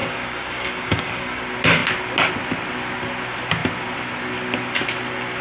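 Plastic middle frame of a Samsung J3 (2016) being pressed down onto the phone, its clips snapping into place: scattered small clicks, with two louder clicks close together about halfway through.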